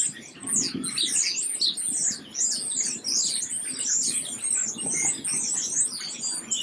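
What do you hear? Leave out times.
Many small songbirds chirping together in a dense, continuous chorus of short high chirps and quick down-sweeping notes.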